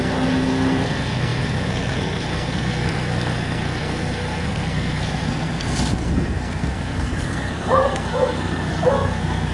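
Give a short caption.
An engine idling steadily, low and even.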